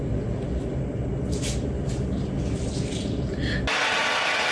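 A low steady rumble with a few faint clicks, then about three and a half seconds in it cuts abruptly to a handheld hair dryer blowing, a louder, even hiss.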